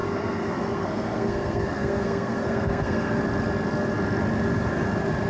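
A steady mechanical hum with a few constant tones over a low, uneven rumble, like an engine or motor running.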